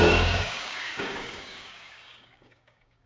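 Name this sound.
power tool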